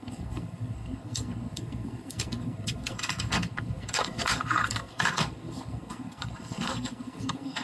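Light plastic clicks and taps from the buttons of an LG wired AC remote controller being pressed and the controller being handled, with a run of sharper clicks around the middle.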